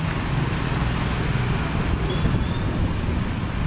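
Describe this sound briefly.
Small motorcycle engine running steadily, with road and wind noise, as heard from on board. Street traffic is mixed in.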